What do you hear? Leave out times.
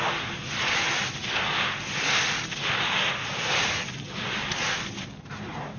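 Hands digging into a pile of dry, crumbly soil and grit, which crunches and rustles in repeated swells as handfuls are scooped up, squeezed and let fall back onto the heap.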